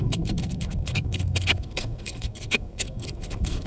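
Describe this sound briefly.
Kitchen knife chopping celery leaves and spring onion on a plastic cutting board.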